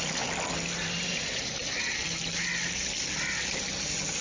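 Water trickling steadily from a pipe into a concrete trough.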